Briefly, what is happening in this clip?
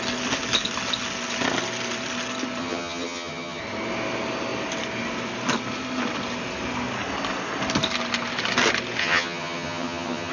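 Shark upright vacuum running with a steady whine, sucking up dry debris from carpet: small hard bits click and rattle up through the machine.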